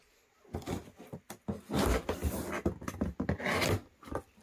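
Taped end flap of a cardboard shipping box being pulled open by hand: packing tape tearing loose and cardboard scraping and rustling in uneven strokes, loudest about two seconds in and again near four seconds.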